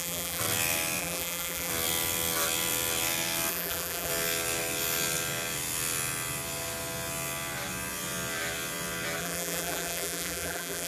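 Electric dog grooming clippers fitted with a #4 guard comb, running with a steady buzz while clipping a dog's curly coat.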